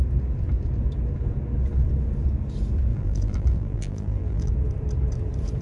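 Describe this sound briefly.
Engine and road noise inside a moving car's cabin: a steady low rumble, with scattered light clicks and rattles.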